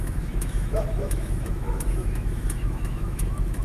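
Car engine running at low revs, a steady low rumble heard from inside the cabin, with faint light ticking over it.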